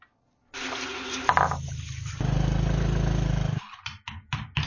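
Water sloshing as hands stir in a ceramic bowl, then a low steady rumble for over a second, then a quick run of five or so sharp knocks from a pestle in a stone mortar near the end.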